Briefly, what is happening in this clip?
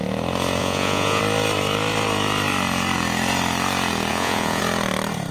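Dirt bike engine running under load in soft sand, its pitch rising and falling with the throttle.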